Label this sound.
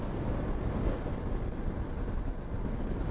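motorcycle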